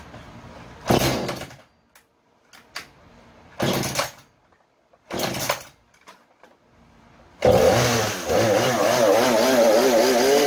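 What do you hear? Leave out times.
Husqvarna 435 two-stroke chainsaw being started: a few short pulls of the starter cord.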